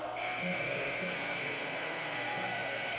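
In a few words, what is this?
horn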